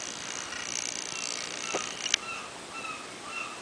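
Radio-controlled wall clock's quartz movement fast-advancing its hands as it sets itself to the time signal. A faint high whine stops with a click about two and a half seconds in, followed by short high chirps about twice a second.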